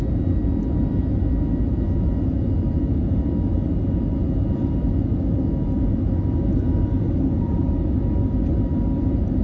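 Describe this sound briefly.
Jet airliner cabin noise during the climb after takeoff: the engines and airflow make a steady, heavy low rumble, with a thin steady whine running through it.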